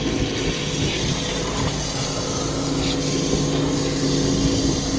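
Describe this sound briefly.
Boat washdown hose spraying water over a salmon in the fish box.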